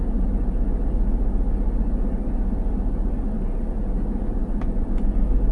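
Steady low cabin hum inside a parked 2024 Toyota Tundra, with two faint clicks about five seconds in.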